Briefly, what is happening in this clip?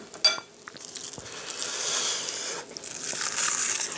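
Close-miked eating sounds from a lapel microphone: sheets of roasted laver crinkling and crunching, a spoon clicking against a ceramic bowl, and wet chewing of rice with spicy stir-fried webfoot octopus wrapped in laver. Sharp clicks are scattered throughout, with several longer stretches of crunching.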